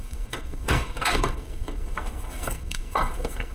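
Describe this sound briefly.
Scattered clicks and small knocks of a PC100 SDRAM memory stick being worked loose and pulled from its motherboard slot, with fingers on the plastic slot latches and the board.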